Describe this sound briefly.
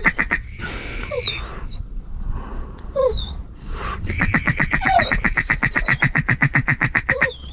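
Duck calls blown to work birds passing overhead.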